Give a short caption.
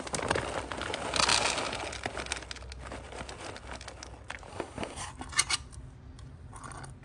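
A food packet crinkling and rustling in the hands as it is handled and torn open.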